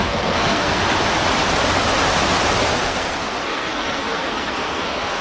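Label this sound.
flowing water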